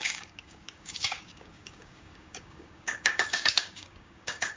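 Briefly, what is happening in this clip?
A blue plastic mould sheet being pried and peeled off a cast resin blank with a hand tool: irregular cracking, scraping and crinkling of stiff plastic.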